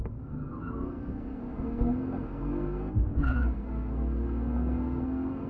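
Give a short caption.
Rally car's engine heard from inside the cabin, driven hard with the revs climbing and dropping repeatedly.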